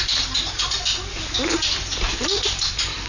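Three-day-old Belgian Shepherd puppies suckling at their mother's teats: faint, rapid wet clicks and smacks, with two brief soft squeaks in the middle.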